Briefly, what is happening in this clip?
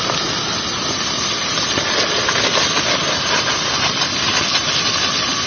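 Fern greens cooking in a wok, a steady sizzling hiss with a few faint clicks.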